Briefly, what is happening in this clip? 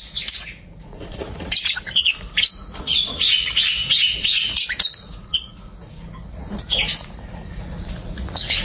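Caged lovebirds chattering: a run of sharp, high chirps and short screeches, coming in quick clusters with brief quieter gaps between.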